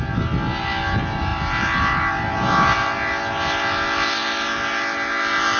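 Locomotive-style air horn mounted on a pickup truck's roof, sounding one long, steady multi-note chord that grows louder as the truck approaches.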